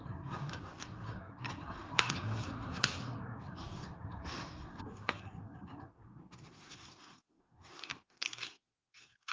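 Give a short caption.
Board and backing panel being fitted by hand into a wooden picture frame: a long stretch of rubbing and sliding with sharp clicks and knocks.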